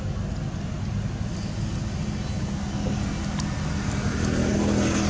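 A motor vehicle's engine running with a steady low hum, growing louder near the end with a rising rush of noise, as of a vehicle coming close.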